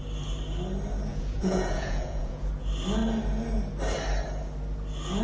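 A man gasping and groaning for breath through a bag-valve oxygen mask, several short laboured breaths a second or so apart, as in acute respiratory distress. A steady low hum runs underneath.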